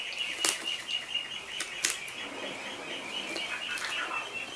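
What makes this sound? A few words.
birds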